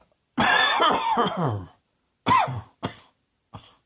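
A person coughing: a run of several coughs starts about half a second in and lasts over a second. Two shorter coughs follow around two and a half and three seconds.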